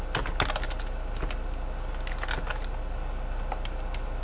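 Typing on a computer keyboard: quick runs of keystrokes, a burst in the first second and another about two and a half seconds in, with scattered single keys between, over a steady low hum.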